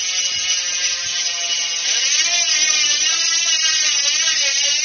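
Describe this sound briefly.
DT Swiss 350 rear hub's star-ratchet freehub buzzing as the wheel spins freely, its pitch slowly falling as the wheel slows.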